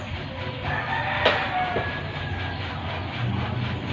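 A pause in the speech filled with faint background noise, with a faint drawn-out tone a second or so in and a single sharp click about halfway.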